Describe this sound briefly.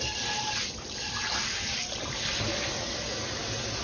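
Kitchen tap running into a stainless steel bowl of freshly blanched pepper leaves in a steel sink, with hands swishing the leaves and a few sharp metal clinks, as the leaves are rinsed quickly after blanching.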